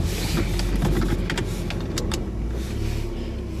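Steady low hum inside a stationary car's cabin, with a scatter of sharp clicks and knocks of things being handled in the first couple of seconds.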